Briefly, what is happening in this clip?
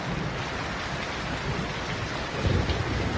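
Steady rain falling on shrub leaves and a wet paved yard, a dense even hiss.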